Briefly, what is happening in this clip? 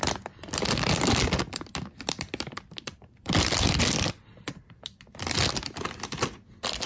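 Clear plastic bags around plastic model-kit runners crinkling and rustling as they are handled, in irregular bursts with short pauses.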